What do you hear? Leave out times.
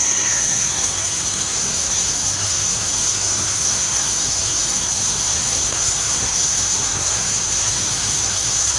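Insect chorus: a steady, unbroken high-pitched trilling, with a low steady hum underneath.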